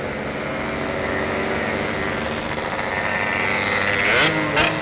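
Yamaha RX-King two-stroke motorcycle engines running at riding speed, a steady drone, with one engine revving up briefly near the end.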